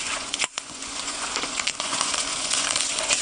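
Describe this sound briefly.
Wood campfire burning: constant crackling and a hiss from the logs, with a few sharp pops from the firewood.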